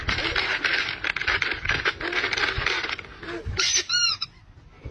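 A plastic snack packet crinkling and rustling in a hand for about three seconds. About four seconds in there are a few short, high squeaky notes.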